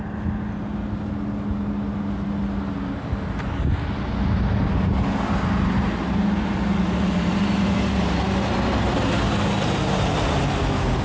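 Road traffic noise from a busy main road: a steady engine hum with passing cars, the noise swelling as a vehicle goes by about nine and a half seconds in. Two brief thumps about three and a half and four and a half seconds in.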